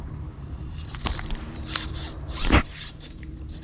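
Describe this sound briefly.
Crackling, clicking handling noise on a handheld camera's microphone.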